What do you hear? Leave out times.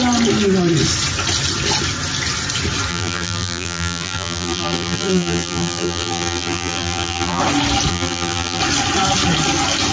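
Bathroom sink tap running steadily.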